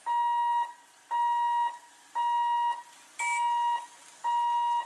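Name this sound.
level crossing buzzer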